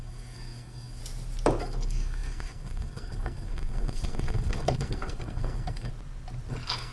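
Small metallic clicks, taps and scrapes of hand work at a car's sheet-metal firewall as a screw is worked in to fix a clutch-cable firewall adjuster, with a sharper scrape about one and a half seconds in.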